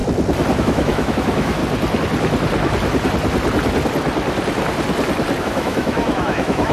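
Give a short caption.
Helicopter rotor chopping steadily.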